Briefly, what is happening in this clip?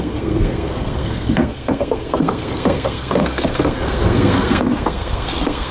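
Haynes Hunter 725 trailer boat running at sea: the hull slaps and splashes through the waves in irregular knocks, with wind on the microphone.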